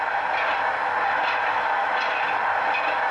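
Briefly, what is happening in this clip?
OO gauge model 4-TC unit's DCC sound decoder, played through its small onboard speaker.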